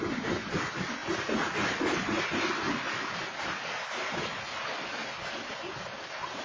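Freight train cars rolling past a grade crossing: a rushing rumble of wheels on rails, loudest about one to two seconds in, heard through an outdoor security camera's microphone.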